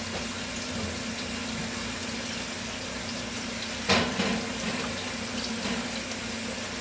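Kitchen tap running into a sink, a steady rush of water, with a single clunk about four seconds in.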